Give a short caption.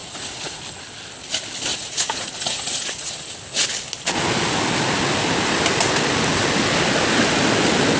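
Foliage rustling and crackling, with scattered snaps, as large leaves are handled and pulled.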